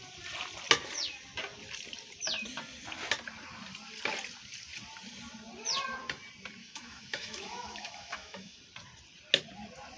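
Boondi frying in hot oil in an iron kadhai: faint, steady sizzling, with a few sharp clicks. A bird's short falling whistle sounds a few times.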